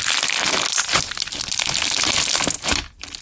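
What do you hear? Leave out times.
Clear slime packed with pearl beads, foam balls and water beads, squeezed and kneaded by hand: dense crackling made of many small clicks.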